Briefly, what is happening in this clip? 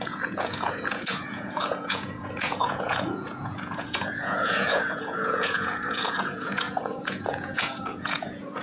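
Close-miked eating by hand: biting and chewing fried fish, with frequent sharp crunches and wet mouth clicks. A low steady hum runs underneath.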